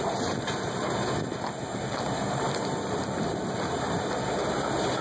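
Freight train of open-top hopper cars rolling past close by: a steady rumble and rattle of steel wheels on the rails, with a few sharp clicks.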